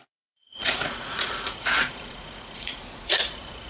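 Hands handling plastic replica parts and a cardboard box: soft rustles and small clicks, with one sharper click about three seconds in. A moment of dead silence comes just after the start.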